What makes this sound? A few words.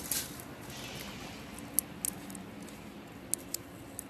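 bird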